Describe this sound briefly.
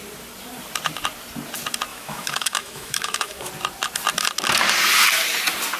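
A run of sharp, irregular clicks and taps from someone walking along a tiled hallway and handling a door.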